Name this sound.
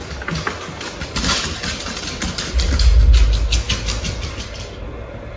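wrapping paper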